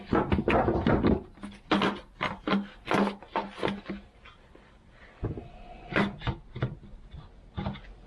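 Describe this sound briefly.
Stihl MS-290 chainsaw engine being wiggled and pried by hand out of its housing, with knocking and rattling of metal against plastic.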